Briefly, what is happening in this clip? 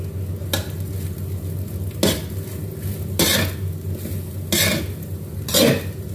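A metal spatula scrapes and clanks against a large metal wok as fried rice is stir-fried, mixing in sambal paste.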